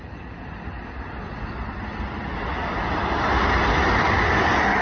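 Amtrak passenger train behind a Siemens ACS-64 electric locomotive approaching at speed: a rush of wheels on rail and moving air that grows steadily louder, loudest about four seconds in as the locomotive draws level.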